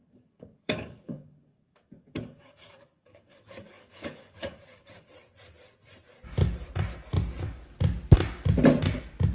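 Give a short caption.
Wooden branches knocking and shifting in a metal wheelbarrow.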